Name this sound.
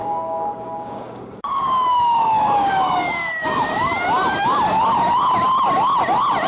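siren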